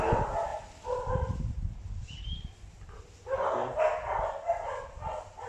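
A dog barking in several short bouts.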